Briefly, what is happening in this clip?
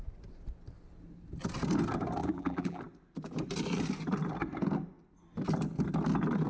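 A hand rummaging through frozen plastic water bottles in a chest freezer compartment, bottles knocking and scraping against each other.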